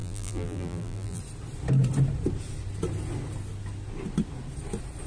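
A single loud knock about one and a half seconds in, followed by a few lighter knocks and clicks, over a steady low hum.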